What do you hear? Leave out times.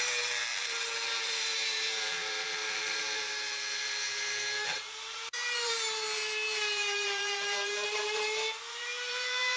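Dremel rotary tool with a diamond cut-off wheel grinding through a zeolite rock. It starts with a high motor whine that sags and wavers in pitch each time the wheel bears into the stone, over three long spells.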